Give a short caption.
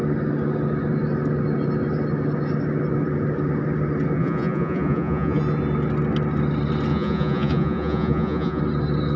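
Airliner cabin drone: the engines and airflow make a steady, unchanging hum with a few fixed tones.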